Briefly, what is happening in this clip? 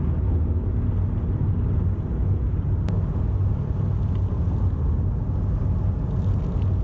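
Loud, steady low engine rumble.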